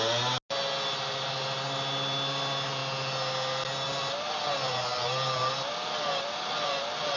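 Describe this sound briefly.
Angle grinder with a thin cut-off disc cutting the hardened steel of an old circular saw blade, its motor whine sagging and recovering as the disc bites.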